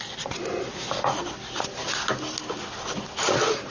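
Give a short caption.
Scattered small metallic clicks and taps of hands working a perforated 16-gauge steel back plate out of a home-made condenser microphone capsule built in a paint-can lid.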